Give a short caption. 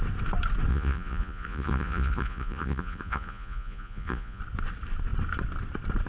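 Mountain bike riding over slickrock and a rocky, dusty trail, heard from a camera on the rider: wind rumbling on the microphone, with frequent clicks and rattles of the bike and tyres on rock.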